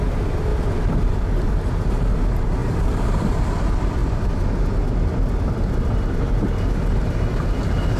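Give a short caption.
An outdoor storm warning siren holding a steady tone.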